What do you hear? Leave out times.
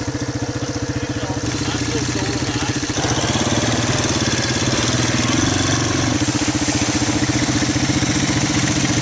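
Red four-wheeler ATV's engine running and revving as it is ridden, in several clips cut together, so the engine note jumps abruptly a few times.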